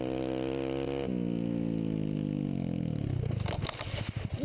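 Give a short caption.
Honda CRF150F dirt bike's four-stroke single-cylinder engine running under throttle.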